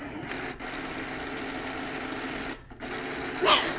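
BEED automatic joint-rolling machine running its roll cycle: a steady motor whir with two brief cut-outs. A short vocal exclamation breaks in near the end.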